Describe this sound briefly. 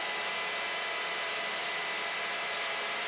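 Helicopter heard from inside the cabin in flight: its engine and rotor make a steady whine of several fixed tones over a loud, constant rushing hiss.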